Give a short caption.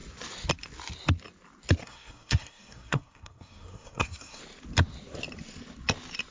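A short-handled pick striking stony soil again and again while digging a pit, with dirt and stones scraping and shifting between blows.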